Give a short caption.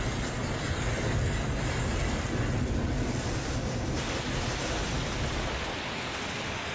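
Heavy storm rain and gusting wind blasting the microphone, its character changing abruptly several times as one phone recording cuts to the next.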